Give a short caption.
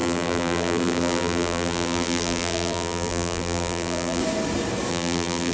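JR Central 315 series electric multiple unit rolling past along a station platform: a steady rumble of wheels on rail, with a few brief faint whining tones.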